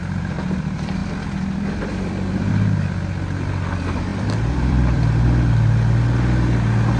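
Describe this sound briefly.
A Toyota LandCruiser 80 Series engine working under load as the four-wheel drive crawls up a steep rocky climb, with the revs rising and falling.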